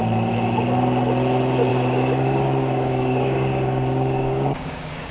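Off-road vehicle's engine running steadily under load, its pitch creeping slowly up while crawling up a rocky trail. About four and a half seconds in it cuts off abruptly to a quieter, hissy outdoor sound.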